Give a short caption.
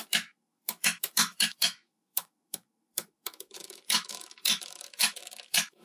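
Small magnetic balls clicking as blocks of them snap into place, in quick runs of sharp clicks with short gaps between.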